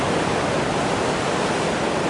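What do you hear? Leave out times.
Heavy ocean surf surging and breaking among rocks and through a spouting horn: a steady, dense rush of churning water.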